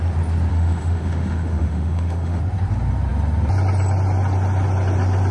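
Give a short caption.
Heavy diesel earthmoving machinery running hard, a deep steady engine drone whose note drops and picks up again several times, with a few faint knocks.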